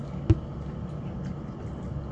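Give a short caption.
Cat eating salmon and kibble from a bowl: wet chewing and smacking with many small clicks over a steady low hum.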